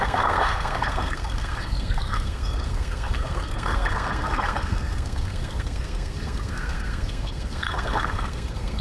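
A hooked asp splashing at the surface close to the bank as it is played on a spinning rod, in a few irregular bursts over a steady low rumble. Near the end a short loud whoosh comes, then the sound cuts off.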